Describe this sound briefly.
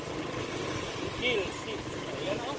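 Small motorcycle engine running steadily under way, a continuous low rumble, with people's voices talking over it at times.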